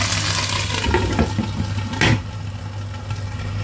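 Mushrooms and vegetables simmering and sizzling in water in a nonstick wok. About two seconds in, a glass lid knocks down onto the pan, and after that the bubbling goes on quieter and duller under the lid.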